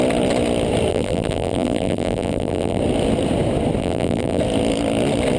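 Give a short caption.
Dirt bike engine running hard under way, its pitch rising and falling as the rider works the throttle over the sandy track.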